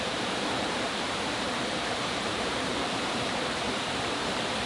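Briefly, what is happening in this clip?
Rushing stream water: a steady, loud rush with no letup, its tone shifting slightly a couple of times.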